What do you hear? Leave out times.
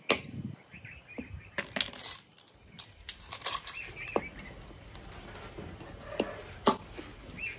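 Kitchen knife chopping the shells of small snails on a wooden chopping block.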